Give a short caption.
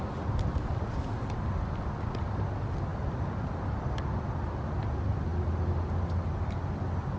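Steady low outdoor rumble like distant road traffic, with a few short, sharp clicks now and then.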